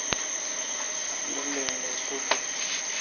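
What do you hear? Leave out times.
Crickets trilling in a steady, continuous high-pitched chorus, with a few soft clicks scattered through it.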